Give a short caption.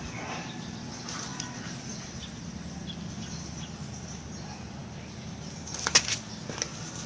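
A few light knocks and rustles from an oil filter and cardboard being handled on a table, over a steady low hum.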